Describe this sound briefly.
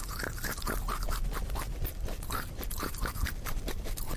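Repeated biting and chewing of a baked earthenware (terracotta) clay dish coated in a grey clay paste: hard clay crunching and scraping against the teeth, with a quick run of crackles and clicks at each bite.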